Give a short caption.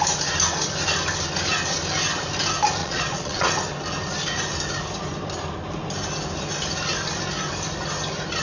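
A long-handled spoon stirring liquid tea round a large stainless steel stockpot, a steady swishing with occasional light clinks of the spoon against the pot, as the sugar is dissolved.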